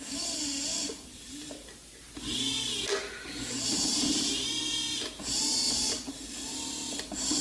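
Two 12 V DC gearmotors with crank arms whirring under radio-control stick commands, starting and stopping in several short runs of a second or two each. A single sharp click comes about three seconds in.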